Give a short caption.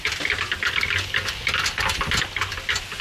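Belt-driven portable concrete mixer running, its drum churning a wet concrete mix with a steady gritty rattle over a low rumble.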